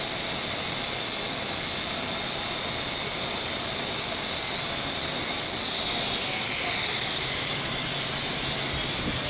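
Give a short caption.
Loud, steady hissing roar of sugar-refinery machinery.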